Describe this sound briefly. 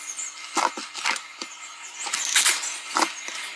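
Hand soldering of header pins on a circuit board: soft, irregular clicks and taps of the soldering iron tip and solder wire against the pins and board, with a few brief hisses.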